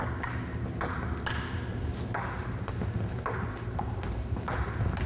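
Table tennis rally: the celluloid ball clicks sharply off the paddles and the table, about two clicks a second, each with a short hall echo.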